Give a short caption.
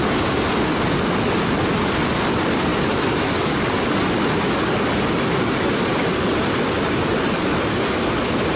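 Whitewater river rapids rushing loudly and steadily as the water pours over rock.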